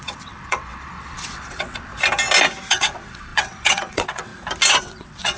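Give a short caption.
Metal transmission dipstick tube clicking, tapping and scraping against the exhaust and nearby underbody parts as it is worked into place by hand.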